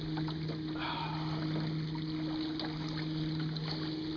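Small waves lapping against a canoe hull, with faint scattered ticks, over a steady low hum.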